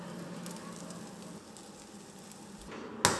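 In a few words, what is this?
dishes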